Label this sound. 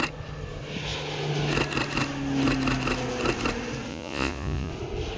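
airplane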